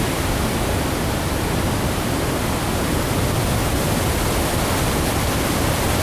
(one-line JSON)
{"title": "奎輝里 田尾, Fuxing Dist. - Close to bamboo", "date": "2017-08-14 14:56:00", "description": "Close to bamboo, wind\nZoom H2n MS+XY", "latitude": "24.80", "longitude": "121.33", "altitude": "353", "timezone": "Asia/Taipei"}